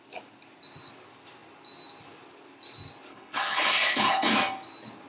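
Induction cooktop beeping, short high beeps about once a second, with the pan lifted off its empty cooking zone: the hob's no-pan warning. About three seconds in, a loud clatter and scrape of cookware lasting about a second.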